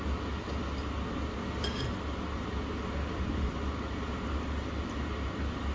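Steady low rumble of restaurant background noise, with a light clink of tableware about two seconds in.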